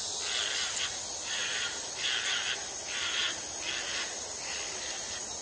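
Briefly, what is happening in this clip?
Steady high drone of cicadas.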